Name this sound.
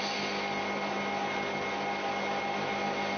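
pottery wheel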